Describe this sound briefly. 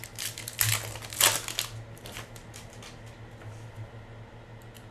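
A foil trading-card pack wrapper being torn open.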